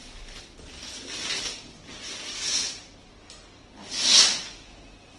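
Clear plastic wrap being pulled and crumpled off a packaged box: crinkling rustles in three swells, the loudest about four seconds in.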